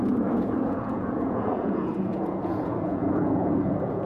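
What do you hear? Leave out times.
Steady drone of a distant engine, holding at much the same level throughout.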